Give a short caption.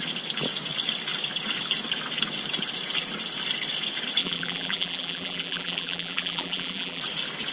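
Water pouring steadily from a pipe into a small fish pond: a continuous trickling splash.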